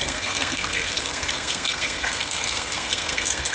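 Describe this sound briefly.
Steady rain: an even hiss thick with many sharp, close drop impacts.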